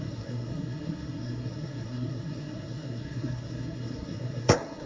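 Steady low hum of the workshop, with one sharp click followed by a brief ring about a second before the end.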